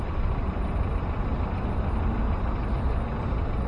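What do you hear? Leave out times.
Steady rush-hour street noise: a low rumble of road traffic with wind on the microphone, and no single sound standing out.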